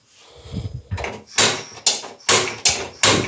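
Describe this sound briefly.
A metal pot knocking onto a gas stove's burner grate.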